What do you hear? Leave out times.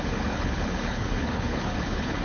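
Steady low rumble and hiss inside a car's cabin from the idling engine and ventilation.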